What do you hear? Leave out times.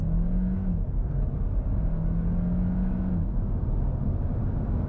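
The 1.6-litre turbo four-cylinder of a Hyundai Tucson Hybrid, heard from inside the cabin under full-throttle acceleration. Its note climbs with the revs and drops at each upshift of the six-speed automatic.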